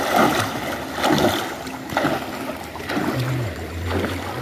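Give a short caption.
A person swimming in a stream pool, arms and legs slapping the water in a run of irregular splashes over the running water.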